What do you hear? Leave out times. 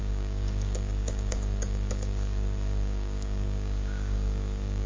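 Computer keyboard keys tapped in a quick run of faint clicks as a password is typed.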